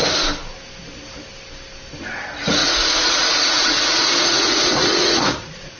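Cordless drill/driver driving #8 wood screws into 2x4 lumber without pilot holes: a short burst at the start, then a longer run of about three seconds from near the middle, with a steady motor hum under it.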